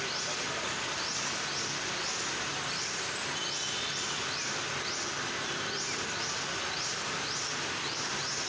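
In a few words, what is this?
insect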